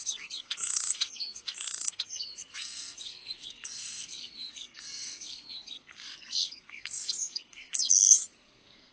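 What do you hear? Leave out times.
A common starling singing a varied stream of whistles, chirps and gliding notes.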